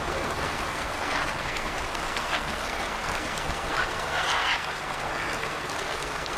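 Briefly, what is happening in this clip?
Waterfowl calling over a steady low hum and background hiss.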